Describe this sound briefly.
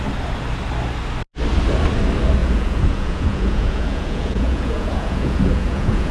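Dog-wash station hose sprayer running at strong water pressure, a steady hiss of spraying water over a low rumble.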